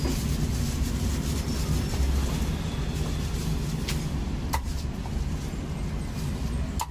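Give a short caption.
Steady low rumble of street traffic.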